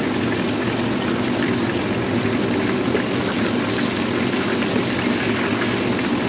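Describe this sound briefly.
Breaded fish deep-frying in hot oil in a wok, a steady sizzle with a steady low hum underneath.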